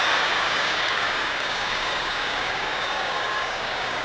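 Large audience applauding, a steady, even wash of clapping that eases off slightly.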